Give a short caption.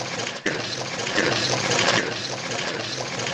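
Water rushing steadily.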